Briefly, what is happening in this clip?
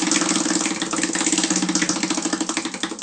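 Spinning prize wheel ticking as its pointer runs over the pegs. The rapid clicking slows steadily as the wheel loses speed.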